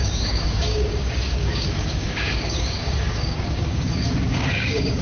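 Outdoor ambience with a low rumble of wind on the microphone. A small bird's short high call, held and then dropping a step in pitch, repeats three times about two and a half seconds apart.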